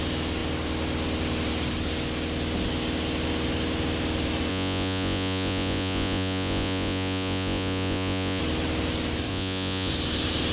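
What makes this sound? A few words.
machinery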